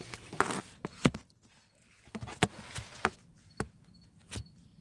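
Irregular sharp taps and knocks, about ten in five seconds, from the phone being handled and shifted about close to the microphone.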